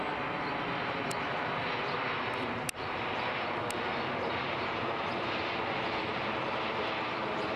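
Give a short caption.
Air Force One, a four-engined Boeing 747 jet, passing low overhead on its landing approach.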